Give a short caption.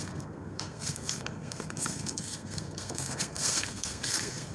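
Paper being folded and creased by hand, with irregular crinkling and rustling and short swipes as fingers press along the creases.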